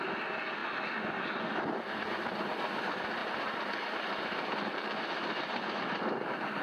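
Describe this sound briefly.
Moving passenger train behind Union Pacific 3985, a 4-6-6-4 Challenger steam locomotive working ahead, heard from an open coach window: a loud, steady rush of locomotive exhaust, rolling wheels and passing air, with no distinct beat.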